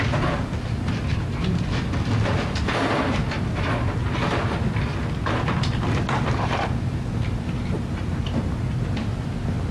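Plastic lottery balls clicking and rattling against each other and their trays as they are loaded into a lottery machine, in irregular small clatters, with the loudest rattle about three seconds in.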